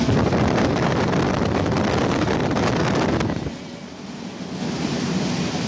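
Passenger train running, heard from inside a carriage by a window: a steady rush of wheel and wind noise that dips for about a second partway through and then comes back.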